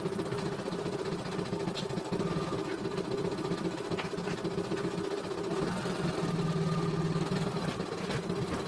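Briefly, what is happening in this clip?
CNY E900 computerized embroidery machine stitching, its needle running at a steady rapid pace while the embroidery unit moves the hoop.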